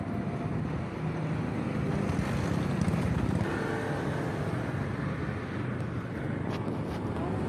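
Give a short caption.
Steady street-traffic noise with motorcycle engines running nearby, a continuous low rumble.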